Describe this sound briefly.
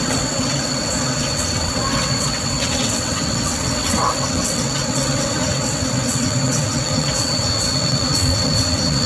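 Steady high-pitched insect drone throughout.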